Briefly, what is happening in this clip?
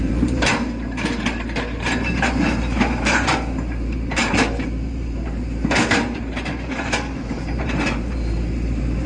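Hitachi Zaxis 110 excavator's diesel engine running steadily under hydraulic load, its level shifting a few times as the boom and bucket move, heard from the operator's cab. Over it come frequent irregular clacks and knocks as the bucket scrapes and smooths the mud of a levee slope.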